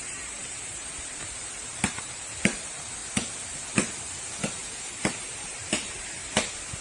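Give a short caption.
Footsteps.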